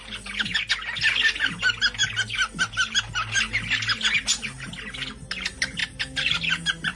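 White-faced cockatiel chirping: a quick, steady run of short, sharp chirps, several a second.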